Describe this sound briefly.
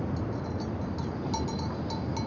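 Small animal bell clinking irregularly.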